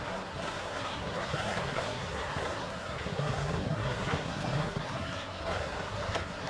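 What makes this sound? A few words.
wind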